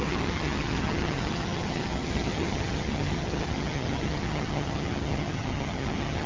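Floodwater rushing and washing across a flooded street in a steady, unbroken noise, with a deep rumble of wind on the microphone.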